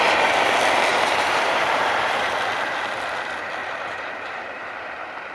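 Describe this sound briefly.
A passenger train passing at speed.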